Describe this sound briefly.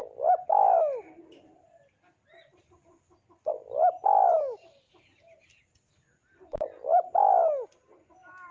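Male spotted dove cooing.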